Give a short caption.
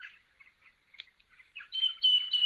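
Birds chirping, calling in quick trills and short phrases that come in bursts with brief pauses between.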